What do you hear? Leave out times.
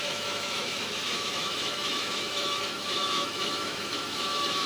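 Timbery M100 portable band sawmill running and cutting through a squared log as its saw head is pushed along, a steady machine whine.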